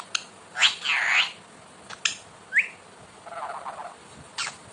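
Alexandrine parakeet calling in short bursts: a few squawk-like calls, a quick rising whistle, and a brief warbling chatter about three and a half seconds in, with a few sharp clicks between them.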